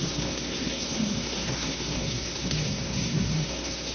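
Pull-down kitchen faucet running steadily into a stainless steel sink, the stream splashing over pieces of fish being rinsed by hand in a bowl held under it.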